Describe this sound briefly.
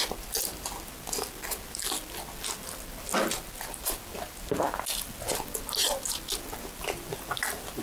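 A person chewing fried chicken and rice close to a clip-on microphone: irregular wet mouth clicks and smacks, with a louder bite now and then.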